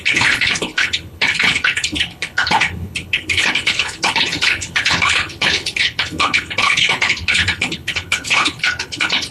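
Metal star-shaped cookie cutter pressed and worked through sesame-seed-topped dough on a wooden board: many small irregular clicks and scrapes of metal, seeds and fingers against the dough and board.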